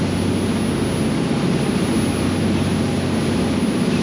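Charter boat's engine running steadily under way, a low hum over a steady rush of wind and water.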